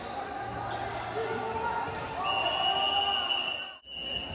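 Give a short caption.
Futsal ball being kicked and struck on an indoor court, echoing in a large sports hall, with indistinct shouting from players and spectators.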